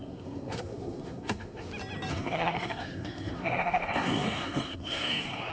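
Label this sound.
goat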